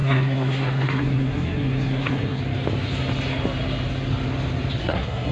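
Scattered small clicks and crunches of an Alexandrine parakeet's beak nibbling a piece of biscuit, over a steady low motor hum.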